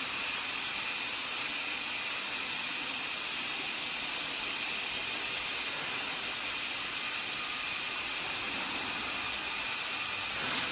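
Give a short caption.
Steady loud hiss with several high steady tones: industrial machinery noise in an autoclaved aerated concrete plant's autoclave hall.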